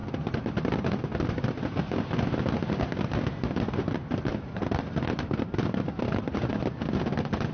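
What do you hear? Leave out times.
A massed barrage of aerial fireworks shells bursting together.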